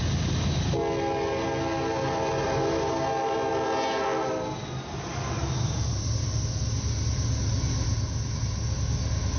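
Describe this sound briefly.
Diesel freight locomotive air horn sounding a series of blasts.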